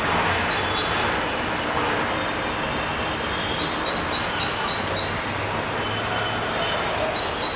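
A bird calling in three quick runs of short, high chirps, several notes to each run, over a steady background of outdoor noise.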